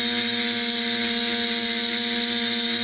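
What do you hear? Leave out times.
An FPV plane's motor and propeller, heard from the onboard camera, run with a steady high whine.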